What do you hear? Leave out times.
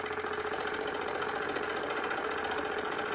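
Electric scroll saw running, its reciprocating blade cutting slowly along a line through a wood board with a steady, fast buzz.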